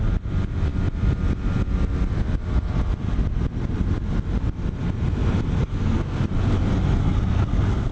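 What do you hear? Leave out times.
BMW F800 GS motorcycle under way: its parallel-twin engine running steadily, under a constant rush and buffet of wind on the microphone.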